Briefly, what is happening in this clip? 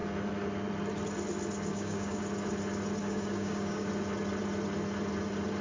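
Bernardo conventional metal lathe starting up and running steadily with an even motor and gearbox hum, while facing an acrylic (Plexiglas) tube.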